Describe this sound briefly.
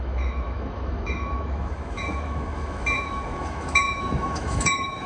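An NJ Transit passenger train pulling into the station and rolling past.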